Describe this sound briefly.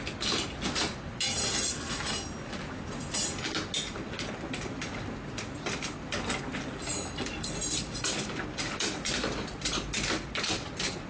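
Skewered eel grilling over a charcoal fire.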